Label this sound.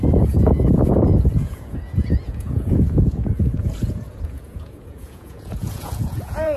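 wind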